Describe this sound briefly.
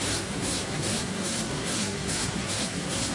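Heidelberg Speedmaster SM 74 four-unit sheetfed offset press with coating unit running in production: a steady mechanical din over a low hum, with a fast, even beat from the sheet cycle.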